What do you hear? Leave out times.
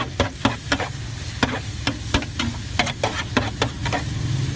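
Metal spatula clacking and scraping on a flat griddle while noodles with bean sprouts and chives are stir-fried, over a steady sizzle.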